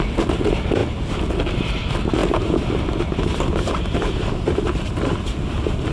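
Ground bait and maggots being shaken and tumbled together in a fabric bait bowl: an irregular patter of soft taps and rustling, with one sharper knock about half a second in.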